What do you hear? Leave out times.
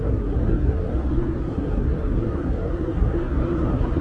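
Steady city traffic noise: a low, even rumble with a constant hum.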